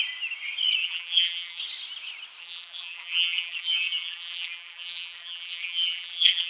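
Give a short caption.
Water at a rolling boil in an aluminium coffee pot over a denatured-alcohol stove, a steady seething noise with a low hum.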